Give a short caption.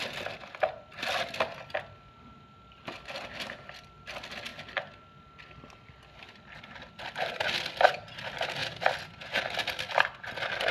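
Red wooden fortune sticks (xin xăm sticks) rattling and clattering against each other in a cylindrical holder as it is shaken to draw a fortune stick. It starts with a few short shakes.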